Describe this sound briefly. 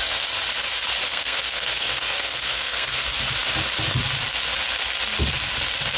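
Chopped vegetables sizzling steadily in hot oil in a wok.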